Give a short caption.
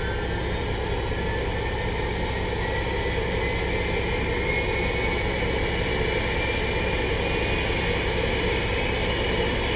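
Boeing 777-200ER's twin GE90 turbofan engines running together on the ground during an engine run-up: a steady roar with whines that rise slowly in pitch as the engines spool up, getting gradually louder.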